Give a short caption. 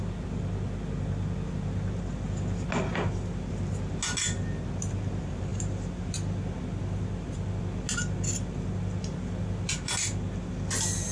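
A metal spoon clinks against a glass Nutella jar and a steel spatula taps and scrapes on a steel ice cream roll cold plate, in scattered sharp clicks and short scrapes, over a steady low hum.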